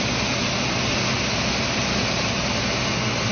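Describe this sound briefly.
Light single-engine propeller airplane's engine and propeller running steadily, heard from inside the cockpit on the approach to landing.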